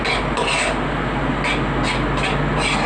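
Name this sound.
spoon in pan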